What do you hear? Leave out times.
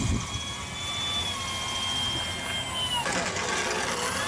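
Electric motor and propeller of a radio-controlled gyrocopter whining steadily.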